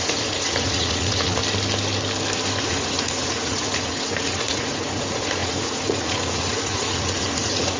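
Diced onions sizzling in hot vegetable oil in a stainless steel pot, with small crackles and a wooden spoon stirring through them. A steady low hum runs underneath.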